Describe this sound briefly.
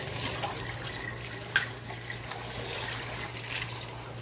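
Kitchen tap running steadily into a stainless steel bowl of leafy greens in a sink, with hands swishing and rubbing the leaves in the water. A steady low hum lies underneath, and there are a few soft thumps.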